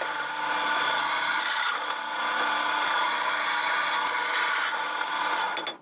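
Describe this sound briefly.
Bench drill press drilling through a steel motorcycle chain sprocket, a loud steady whine with a high ringing tone from the bit cutting the metal.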